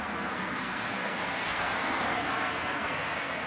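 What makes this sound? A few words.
rushing noise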